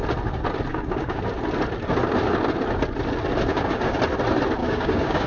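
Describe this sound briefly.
A snow plow truck driving and pushing snow, heard from a microphone mounted outside on the hood.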